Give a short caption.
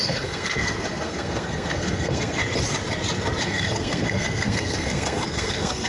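Passenger train running: steady running noise with many small clicks.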